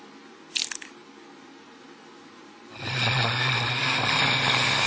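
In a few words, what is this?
breathing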